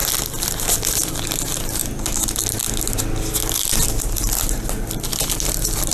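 Thin plastic bag crinkling and rustling in the hands as it is pulled off a small plant's soil ball. It comes in irregular crackles, loudest about halfway through.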